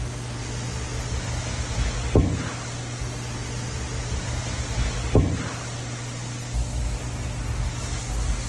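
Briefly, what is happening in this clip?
Steady hissing rush of water spraying onto a rug.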